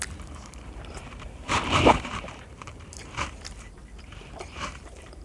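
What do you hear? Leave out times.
Close-up chewing and mouth sounds of a person eating rice by hand, with small clicks of fingers mixing food on a steel plate.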